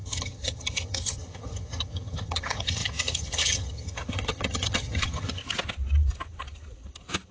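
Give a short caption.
Scattered clicks, taps and knocks of an Acorn Electron's circuit board and plastic case being handled and put back together.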